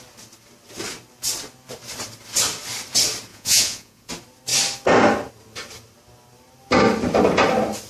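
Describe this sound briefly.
Scattered knocks and clatter of objects being handled.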